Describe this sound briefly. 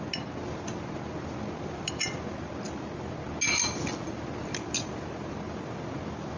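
A metal fork tapping and clinking against a china plate in scattered short, sharp strikes.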